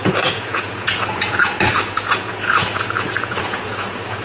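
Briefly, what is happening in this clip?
Eating by hand: paratha being torn and scooped through curry in a ceramic bowl, with scattered sharp clicks and scrapes of fingers and food against the bowl and plate, and chewing.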